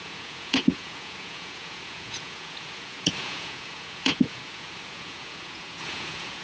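Computer mouse clicks: a few sharp clicks, a pair about half a second in, one more near the middle and another pair shortly after, over faint room tone.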